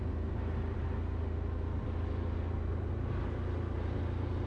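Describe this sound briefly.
ATV engine running steadily while riding: a constant low drone with rough ride noise over it.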